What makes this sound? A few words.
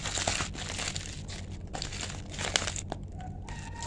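plastic packaging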